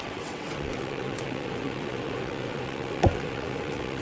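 Steady low hiss and hum of a quiet kitchen with a few faint ticks, and one short knock about three seconds in as a small carton of whipping cream is set down on the table.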